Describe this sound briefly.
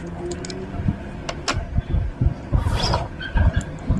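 Small plastic parts of a snap-together tank model kit clicking and knocking against each other as they are handled and pressed into the plastic hull.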